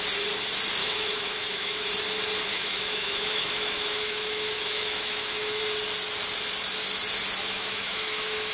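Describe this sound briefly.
A circular stone-cutting saw grinding through a block of nephrite jade: a loud, steady grinding hiss over a constant hum.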